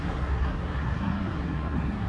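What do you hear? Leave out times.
Steady outdoor rumble with a faint low hum under it.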